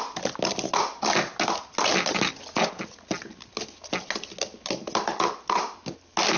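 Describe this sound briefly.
Plastic speed-stacking cups clacking on a tabletop as a cycle stack is worked up and down.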